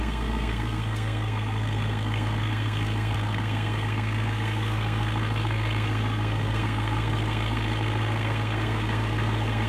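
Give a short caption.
A 2019 Dodge Challenger Redeye's supercharged 6.2-litre HEMI V8 idling steadily through two Vibrant 1769 mufflers and quad tailpipe tips, with a deep, low exhaust note.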